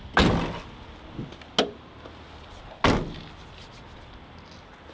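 Two loud thuds about two and a half seconds apart, with a lighter knock between them, like doors or heavy objects being slammed or set down.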